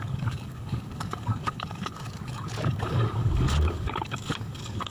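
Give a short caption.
Colouring on paper at a tabletop: irregular light taps and scratches of the colouring tool against the sheet and table.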